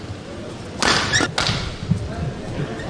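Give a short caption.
A long badminton rally.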